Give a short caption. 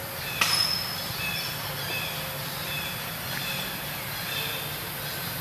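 Forest ambience with a steady high insect drone.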